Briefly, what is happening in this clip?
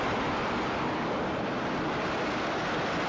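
Loud, steady rushing noise of road traffic, tyres and engines of passing cars blending together with no single pass standing out.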